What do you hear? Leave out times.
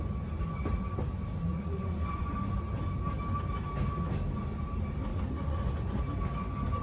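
Oigawa Railway Ikawa Line train descending the Abt rack section behind its rack locomotive: a steady rumble of wheels on rail, with a high, steady squeal that drops out briefly a few times and scattered light clicks.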